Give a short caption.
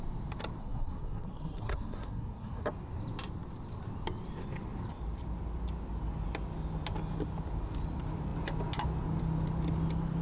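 A motor vehicle driving: a steady low engine and road rumble, with many short sharp clicks and rattles over it.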